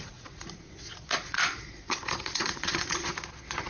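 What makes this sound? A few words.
treat bag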